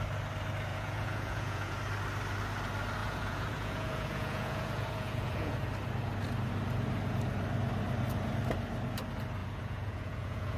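Semi-truck diesel engine idling: a steady low drone.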